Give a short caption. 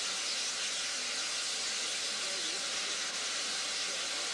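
Steam locomotives blowing off steam: a loud, steady hiss with no chuffing.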